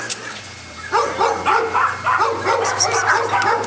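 Boston Terriers barking and yipping: a quick run of short, high barks, about three a second, starting about half a second in.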